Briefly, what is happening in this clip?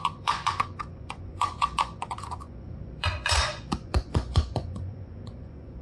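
Hands working modelling clay in a thin clear plastic container.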